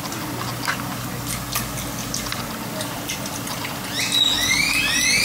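Scattered light clicks and taps from a white-nosed coati moving and feeding on a tiled floor. About four seconds in comes a quick run of five or six high chirps, each rising then falling.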